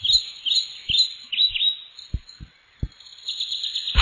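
Songbird chirping, faint: short, high chirps that fall in pitch, repeating about twice a second.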